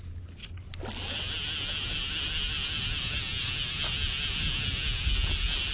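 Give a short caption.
Micro skiff on the water: a steady low rumble with faint repeated swishes.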